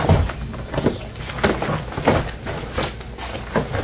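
Plastic wrapping crinkling and the fabric of a deflated air mattress rustling as it is pulled out and unfolded by hand, in a string of irregular crackles.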